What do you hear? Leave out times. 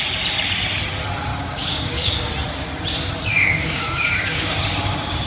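Birds chirping again and again, with several short falling chirps, over a steady low rumble.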